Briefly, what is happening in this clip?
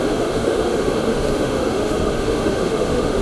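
Shallow river rapids rushing over rock ledges: a steady, even rush of water.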